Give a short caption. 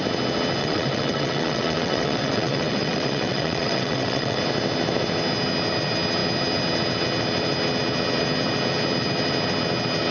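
Helicopter engine and rotor noise heard from on board in steady forward flight: a constant loud drone with several steady high-pitched whines over it.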